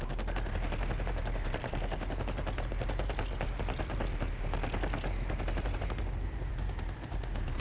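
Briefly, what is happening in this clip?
Wind buffeting the microphone of a skydiver's body-worn camera during the descent under an open parachute: a dense, rough rumbling flutter.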